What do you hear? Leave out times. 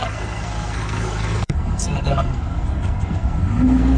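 Classic American car's engine running as the car drives, heard from inside the cabin.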